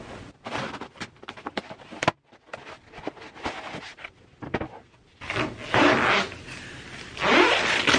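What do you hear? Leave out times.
Unboxing: a cardboard box knocking and scraping on a wooden floor.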